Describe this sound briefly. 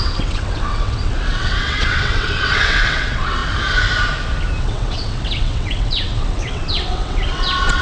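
A pig squealing in long, wavering cries again and again while being slaughtered for meat, with short bird chirps in between.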